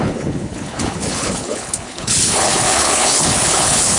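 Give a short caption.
Wind buffeting the microphone on an open boat deck, with a steady hum underneath and water splashing as the fish-cleaning table is rinsed. The wind noise drops away abruptly several times.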